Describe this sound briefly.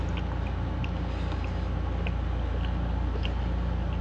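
A person biting into and chewing a mouthful of a Taco Bell five-layer burrito close to the microphone: soft mouth sounds with scattered small clicks over a steady low hum.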